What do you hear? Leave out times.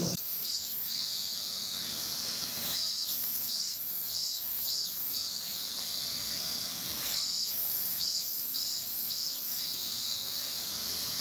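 Insects chirring in a steady high band.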